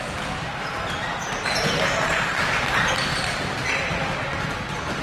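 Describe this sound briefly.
Basketball game sounds in a large, echoing indoor gym: players and spectators calling out, and a basketball bouncing on the hardwood court.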